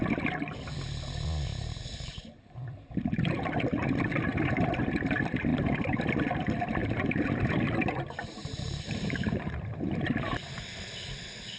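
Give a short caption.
Scuba diver breathing through a regulator, heard through the camera housing.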